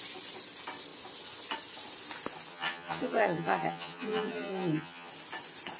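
Onion and green capsicum pieces sizzling in hot oil in a kadai, with a steady hiss. A wooden spatula stirring them scrapes and clicks against the pan now and then.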